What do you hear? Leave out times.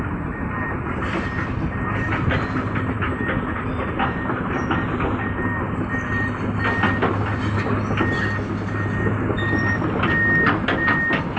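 Truck crane's diesel engine running.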